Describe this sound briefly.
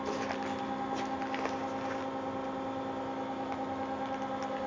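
Steady electrical and mechanical hum of a powered-up Haas SL30 Big Bore CNC lathe standing idle with its spindle stopped: several steady tones under a light hiss, with a few faint clicks.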